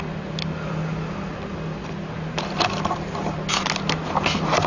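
A steady low hum, and from about halfway in, a run of irregular clicks and crackles that grows busier toward the end.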